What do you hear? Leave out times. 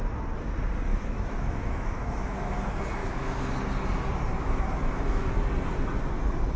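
Road traffic on a wide city road: a steady rumble of cars and buses passing.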